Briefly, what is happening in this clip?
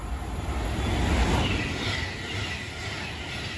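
Class 390 Pendolino electric train passing at speed.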